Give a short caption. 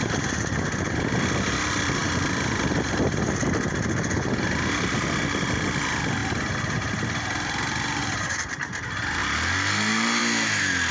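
Motorcycle engine running while under way on a brick-paved track.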